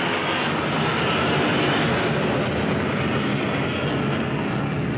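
Fighter jet flying overhead: loud, steady jet engine noise that eases slightly near the end.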